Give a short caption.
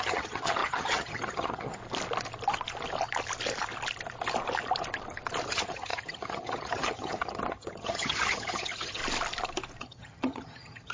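Water splashing and sloshing in a plastic basin as a king crab is scrubbed by hand, with small knocks of the shell and several louder gushes of water.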